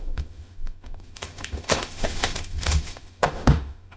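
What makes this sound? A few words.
shrink-wrap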